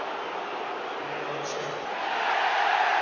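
Football stadium crowd noise, a steady roar that swells louder a little past halfway.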